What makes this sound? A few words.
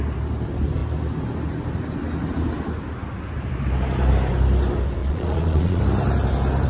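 traffic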